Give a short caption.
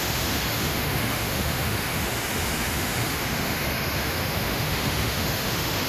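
Minoo Falls waterfall pouring into its plunge pool: a steady rush of falling water.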